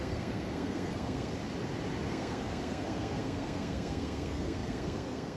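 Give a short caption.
Electric passenger train running through an underground station without stopping.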